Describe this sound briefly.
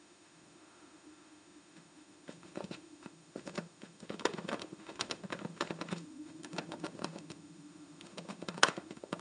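A squirrel scrabbling and gnawing at window glass.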